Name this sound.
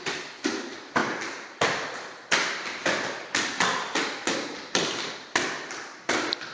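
punching mitts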